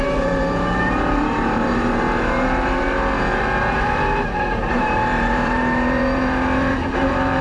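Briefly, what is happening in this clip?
Holden VY Commodore's LS1 V8 at full track pace, heard from inside the cabin.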